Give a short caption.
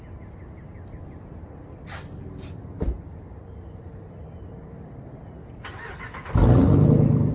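Straight-piped 5.7-litre Hemi V8 of a 2019 Ram 1500 warm-starting: a brief crank.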